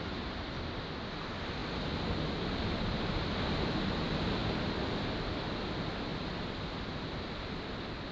On the coast, Facing hillside, sound of the waves